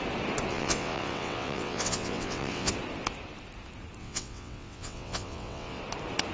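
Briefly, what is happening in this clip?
Wood campfire crackling.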